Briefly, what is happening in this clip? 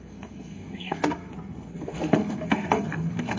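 Clicks and light rattles of a wire-mesh bird cage and the items being handled and fitted inside it.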